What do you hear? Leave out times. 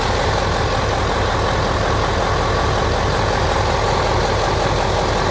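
Mercedes-Benz 2628 tipper truck's V8 diesel engine running steadily at idle, heard close up at the engine bay.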